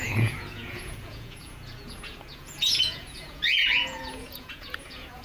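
Ringneck parakeets calling while they feed: two short chirping calls about three and four seconds in, over faint high twittering.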